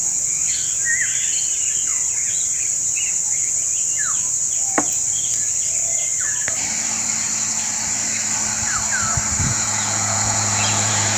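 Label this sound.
motorcycle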